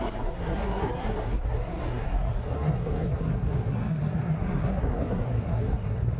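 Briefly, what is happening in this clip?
Jet engine noise of a Boeing 737-800 airliner climbing away after takeoff: a steady low rumble from its CFM56-7B turbofans at climb thrust.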